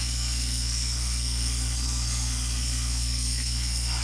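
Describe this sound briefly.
Air compressor running steadily with a constant high hiss of compressed air, feeding a small handheld sandblasting gun.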